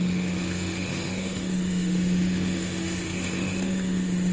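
A small motor running steadily with an even, low hum.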